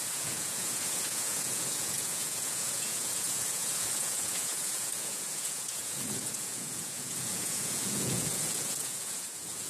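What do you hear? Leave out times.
Heavy rain pouring down on a street in a summer thunderstorm: a steady loud hiss, with low rumbles swelling a few times.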